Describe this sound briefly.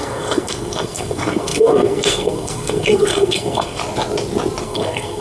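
Close-miked chewing of stir-fried chicken gizzard: a run of wet mouth clicks and smacks as tough, chewy meat is worked between the teeth.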